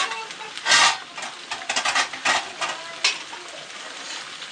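Zucchini slices sizzling as they fry in hot oil, with scrapes and clinks of a utensil against the pan; the loudest clatter comes about a second in.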